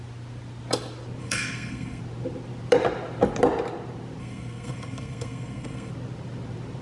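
Sharp metallic clicks and clinks of pliers and small metal fuel-line fittings being handled while a fuel pump is swapped: a handful between about one and four seconds in, one ringing briefly. A few fainter ticks follow, over a steady low hum.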